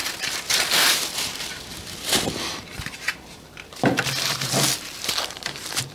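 Clear plastic wrap crinkling in several bursts as it is pulled off a white plastic craft-tower tray, then a sharp knock about three and a half seconds in as the plastic tray is set down on the table.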